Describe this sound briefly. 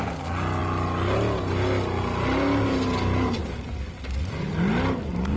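Formula Offroad buggy's engine revving hard on a steep gravel hill climb, the revs surging up and falling back again and again.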